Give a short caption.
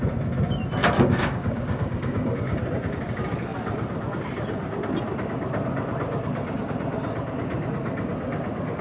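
Steady engine and road noise heard from inside a moving vehicle in traffic, a low even hum.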